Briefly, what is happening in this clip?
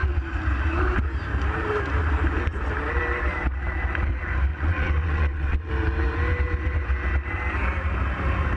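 Onboard sound of a small electric Power Racing Series kart at speed. The electric motor whines in pitch that rises and falls as the kart speeds up and slows through the corners, over a heavy rumble of wind and road noise on the microphone.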